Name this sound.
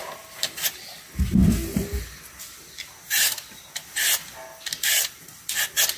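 vegetable peeler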